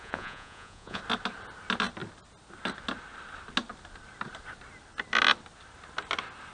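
Footsteps crunching on dry grass and gravel along an overgrown rail track: an irregular string of short crunches, with one longer, louder scrape a little past halfway.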